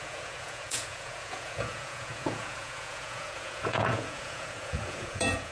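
Metal spoon knocking and scraping against a cast-iron skillet while greens are stirred: a few separate clicks, with a louder cluster about three and a half seconds in.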